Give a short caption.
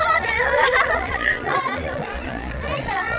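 Crowd chatter.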